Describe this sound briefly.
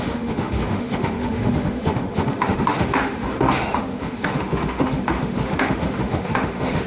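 Large curved knife chopping a wet mixture of minced meat, peppers and herbs on a wooden board.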